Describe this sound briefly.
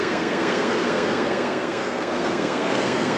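Rough sea and wind: a steady, dense rush of breaking waves and wind noise.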